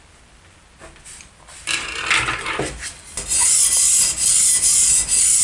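Steel blade of a single-bevel kitchen knife drawn back and forth over a wet whetstone in repeated scraping strokes, starting about halfway through. This is the bevel (right) side being ground to raise a burr of turned steel on the flat side.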